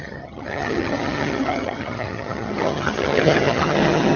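Seawater sloshing and trickling among wet jetty rocks, an even rushing that grows louder in the second half.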